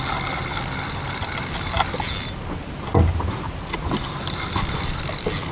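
Spinning reel being cranked against a hooked fish, its gears running with a mechanical ratcheting noise, and a single sharp knock about two and a half seconds in.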